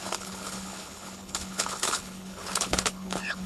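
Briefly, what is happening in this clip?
Footsteps crunching through dry brush and leaves.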